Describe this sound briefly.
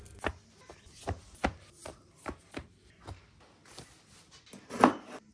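Knife blade striking a wooden cutting board while chopping raw meat: a series of sharp separate knocks.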